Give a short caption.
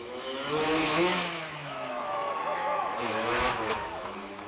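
Motocross bike engines revving up and dropping away again and again as freestyle riders launch off a ramp and fly through the air.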